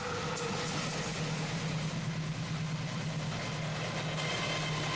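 Diesel-electric locomotive of a passenger train running past close by: a loud, steady low engine drone, with a few higher steady tones joining about halfway through.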